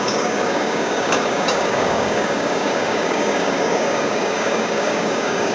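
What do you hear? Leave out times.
Hose-fed gas torch burning with a steady hiss, its flame heating a pistol frame for silver soldering.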